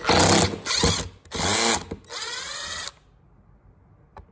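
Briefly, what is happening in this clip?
Clicks, scrapes and knocks from the plastic housing of a Ridgid wet/dry vacuum's motor being handled and worked open.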